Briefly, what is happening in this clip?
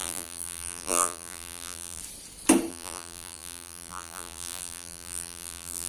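Metal spoon stirring thick broken-wheat porridge in a metal pot, faint.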